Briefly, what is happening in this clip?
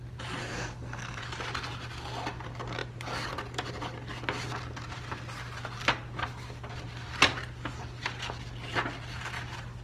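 Scissors snipping through green construction paper in short irregular cuts, with the paper rustling as it is turned. Faint, over a low steady hum.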